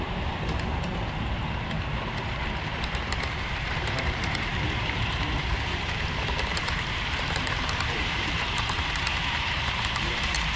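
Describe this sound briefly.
HO scale model train running on layout track.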